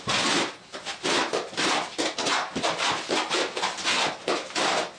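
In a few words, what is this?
trowel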